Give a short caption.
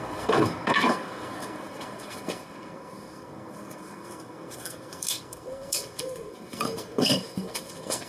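Carving axe hewing a wooden spoon blank held upright on a chopping block.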